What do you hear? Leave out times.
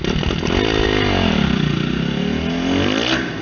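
Freshly rebuilt Kawasaki KX250F's single-cylinder four-stroke engine idling steadily.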